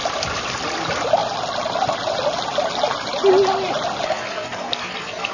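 Water from a garden pond's stacked-stone waterfall splashing and trickling steadily into the pond. A brief low tone sounds about three and a half seconds in.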